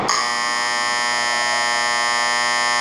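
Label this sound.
horn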